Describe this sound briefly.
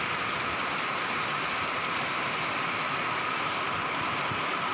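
Heavy rain pouring down steadily, a constant loud hiss of rain on the street and surfaces.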